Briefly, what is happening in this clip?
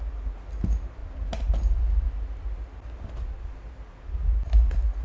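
Hand-stitching a leather strap: thread being pulled through the stitching holes.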